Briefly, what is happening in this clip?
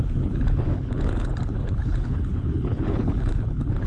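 Wind buffeting the microphone of a camera on a mountain bike riding fast down a dirt trail, with tyre roar and the steady clatter and rattle of the bike over bumps.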